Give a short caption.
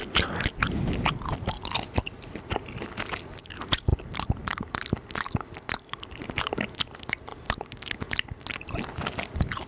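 Gum chewing right up against a microphone: a continuous run of wet mouth smacks and clicks.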